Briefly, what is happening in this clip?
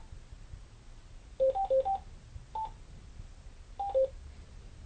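Key beeps from a TYT TH-8600 dual-band mobile radio as its buttons are pressed to step through the power-level menu: about nine short beeps at a few different pitches, some single and some in quick runs of two to four, each confirming a key press.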